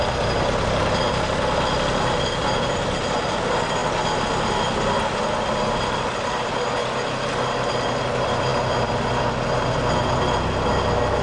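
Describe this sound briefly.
Narrow-gauge steam locomotive letting off irregular bursts of steam hiss from its cylinders.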